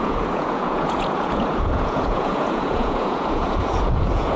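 River water flowing, a steady rushing noise.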